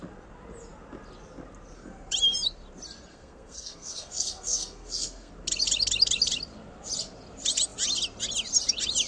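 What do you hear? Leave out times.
European goldfinch singing: phrases of rapid twittering and trills, separated by short pauses.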